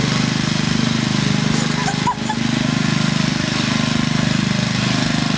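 Petrol walk-behind rotary lawn mower running steadily at full throttle as it is pushed across grass, with a brief dip in level about two seconds in.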